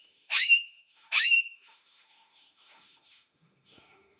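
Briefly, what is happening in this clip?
Alexandrine parakeet calling.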